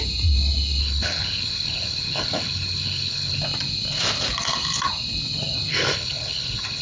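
Crickets chirping in a steady, unbroken high drone. A brief cluster of sharp clicks and rattles comes about four and a half seconds in.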